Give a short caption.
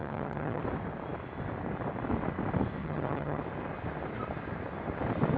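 Gusty wind buffeting the microphone over the steady drone of a John Deere 8370R tractor working the field, pulling a leveller.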